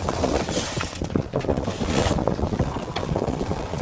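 Wind buffeting the microphone and rushing past the sails aboard a sailing catamaran under way. It surges in uneven gusts.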